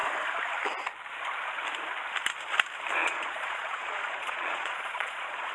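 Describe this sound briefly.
Dry grass and brush rustling steadily as someone pushes through thick undergrowth, with a few light snaps and clicks.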